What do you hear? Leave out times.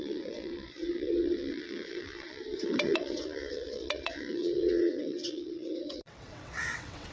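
Pigeons cooing, a low wavering sound with a few sharp clicks.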